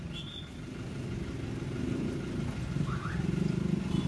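Street traffic: motor vehicle engines running close by, a steady low rumble that gets louder about two seconds in.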